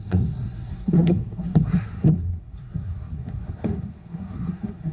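Handling noise as a wiper motor is worked by hand into a rubber cowl gasket: irregular knocks, clicks and rubbing of the motor housing against the rubber.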